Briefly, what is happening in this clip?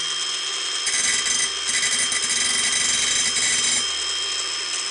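Ryobi angle grinder spinning up with a quickly rising whine.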